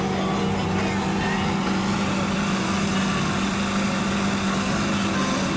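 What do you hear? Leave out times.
Mercury 850 85 hp outboard motor running steadily while the boat cruises, a continuous hum with one strong low tone that holds throughout.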